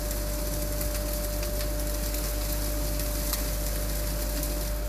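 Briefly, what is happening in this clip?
Vacuum with a wide corrugated hose running steadily while sucking up hay: a constant whine over an even rush of air, with a few faint ticks as bits go up the hose.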